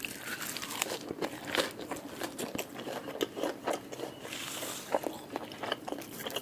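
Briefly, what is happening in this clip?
Close-miked chewing and biting of a lettuce wrap filled with grilled tilapia. The crisp lettuce crunches in quick, irregular runs of small clicks.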